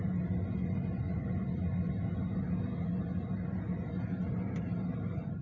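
Car driving along a town street, heard from inside the cabin: a steady rumble of engine and road noise. Near the end the sound abruptly turns quieter and duller.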